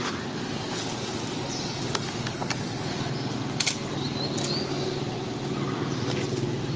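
Outdoor ambience with a steady low hum like a distant engine. A few sharp clicks stand out, the loudest about three and a half seconds in, with a brief high chirp just after.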